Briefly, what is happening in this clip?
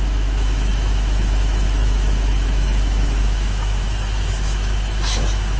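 Electric motor spinning a magnet rotor at about 1400 rpm, giving a steady low hum.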